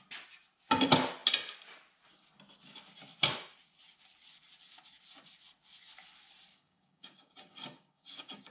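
Thin metal plates being handled and set against a fabricated exhaust manifold on a metal workbench: a clatter right at the start, more clanking about one to one and a half seconds in, and a sharp knock about three and a half seconds in. After that come quieter rubbing and scraping of metal on metal, with a few small clicks near the end.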